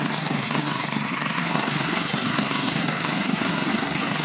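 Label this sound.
lawn mower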